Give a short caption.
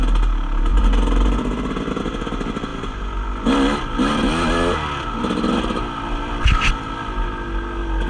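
Dirt bike engine revving and easing off as it is ridden along a rough trail.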